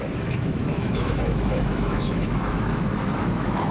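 F-16 fighter jet's turbofan engine, a Pratt & Whitney F100, running at full power through its takeoff run and liftoff. The sound is a loud, steady roar that builds over the first half second and then holds.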